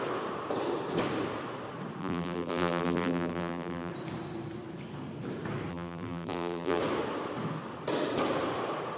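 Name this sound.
squash ball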